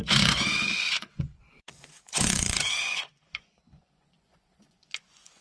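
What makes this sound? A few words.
impact wrench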